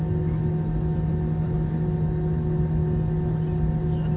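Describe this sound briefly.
Steady drone of an airliner cabin, with a strong constant low hum over a rumbling background and no change in level.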